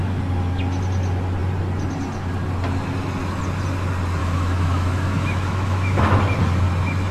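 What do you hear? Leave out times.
Kabolite K336 radio-controlled hydraulic excavator working, its hydraulic pump giving a steady low drone. A few sharp knocks and clatters come now and then as the machine moves.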